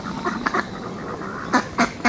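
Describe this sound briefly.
Mallard hen and ducklings calling: short, soft calls scattered through.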